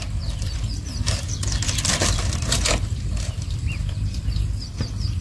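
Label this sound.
bamboo pole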